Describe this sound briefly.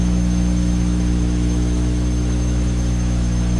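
Steady electrical mains hum with a constant background hiss and a faint high-pitched whine: the noise floor of an otherwise empty soundtrack.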